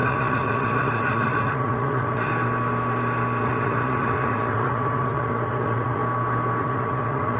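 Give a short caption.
Metal lathe running steadily with a constant hum and whine.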